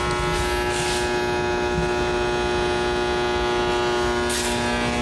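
A steady electrical mains hum with a buzzing edge: several steady pitches layered together, unchanging throughout.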